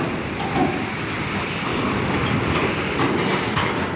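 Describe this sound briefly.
Heavy vehicles, a coach bus and a cargo truck, driving onto a ferry over its steel loading ramp: engines running, with repeated clanks and bangs as the wheels cross the ramp's plates.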